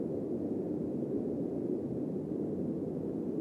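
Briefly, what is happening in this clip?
Distant jet noise from an F/A-18 Super Hornet's twin jet engines as it climbs near-vertically and pulls over: a steady low rumble that swells a little.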